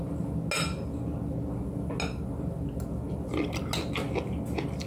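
Metal spoon clinking against a dish while scooping up vegetables: one sharp clink about a second in, then a series of lighter clicks and taps in the second half.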